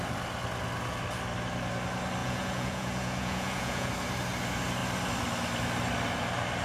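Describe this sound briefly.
A 2005 Freightliner Columbia semi truck's Detroit Diesel Series 60 14.0 L inline-six turbo diesel running at a steady, even speed.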